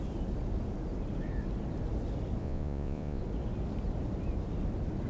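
Strong wind buffeting the microphone as a steady low rumble that swells and dips. Faint short bird calls sound a handful of times above it.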